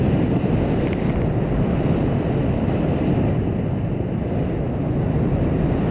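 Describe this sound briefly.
Wind rushing over the microphone of a camera on a hang glider's boom in flight: loud, steady airflow noise, heaviest in the low end, easing briefly a few times.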